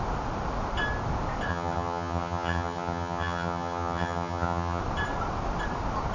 studio, Berlin-Treptow - emitter19 restroom
halogen lights and water
Berlin, Germany, 23 November 2012